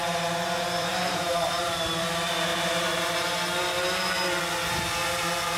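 Quadcopter drone's motors and propellers whining steadily as it hovers low and then climbs away, the pitch wavering slightly.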